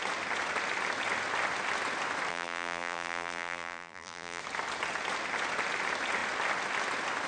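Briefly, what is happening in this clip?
Audience applause.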